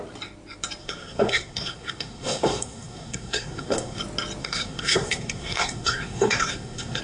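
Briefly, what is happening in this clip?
Cutlery and dishes clinking at a dinner table: a steady scatter of small clinks and knocks of knives and forks on plates and glasses.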